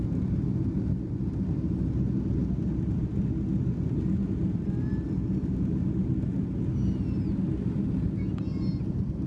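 Steady low rumble of jet engines and rushing airflow heard inside an airliner cabin during the climb after takeoff.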